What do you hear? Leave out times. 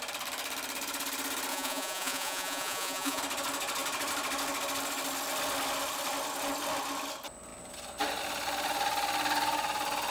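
Turning tool cutting the inside of a spinning hackberry bowl on a wood lathe: a loud, steady scraping hiss of wood being cut.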